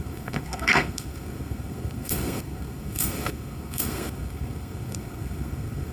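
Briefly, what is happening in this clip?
Scissors snipping into a plastic zip-lock bag of slime: a few sharp single snips close together, amid crinkling of the bag's plastic and scattered small clicks.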